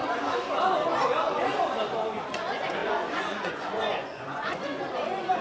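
Restaurant chatter: many overlapping voices talking at once in a steady babble, with one sharp click about four and a half seconds in.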